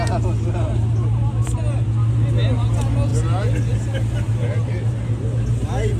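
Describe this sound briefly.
A car engine moving off.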